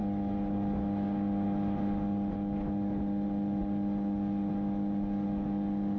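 Yamaha 9.9–15 outboard motor running under way at a steady throttle, a loud, even drone that holds one pitch.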